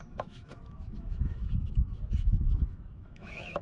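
A small squeegee scraping paint across a silkscreen frame pressed onto wooden blocks, with a few light clicks and a low rumble for about a second and a half in the middle.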